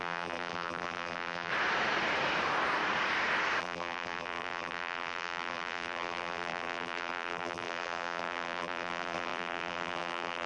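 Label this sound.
airplane engine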